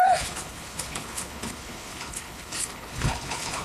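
A guinea pig's rising squealing call, ending about half a second in. After it come faint, scattered small clicks as the guinea pig nibbles and picks up a carrot slice.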